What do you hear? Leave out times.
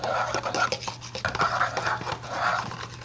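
Butter knife stirring a thick, wet slime mixture in a plastic tub: a repeated rustling, squelching scrape, with a few sharp clicks as the blade knocks the tub's sides, over a steady low electrical hum.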